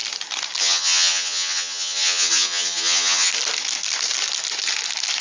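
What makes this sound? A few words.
plastic bag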